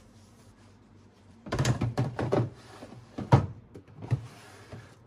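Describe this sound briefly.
Plastic bags of food rustling and crinkling as they are handled in a refrigerator drawer, with several clunks of plastic drawers, baskets and containers being knocked or set down.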